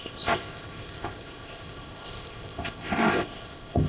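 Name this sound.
animal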